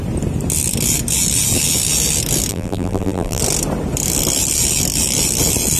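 Fishing reel being cranked to bring in a fish, a fast run of ratchet-like clicks, over a steady low rumble.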